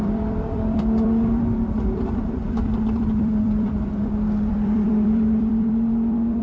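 Supercar engine heard from inside the cabin at highway cruise, a steady drone that rises slowly in pitch as the car gently gains speed, over low road and wind noise.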